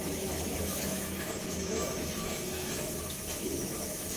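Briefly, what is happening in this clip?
Steady background hum and hiss, with no distinct knocks or clicks.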